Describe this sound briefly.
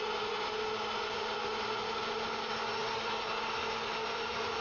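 Countertop blender running steadily at speed, pureeing chunks of daikon radish with water into a smooth turnip-cake batter.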